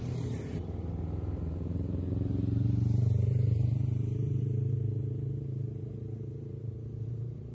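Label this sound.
motorcycle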